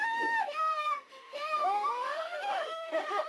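High-pitched laughter and excited voices, in two stretches with a short break about a second in.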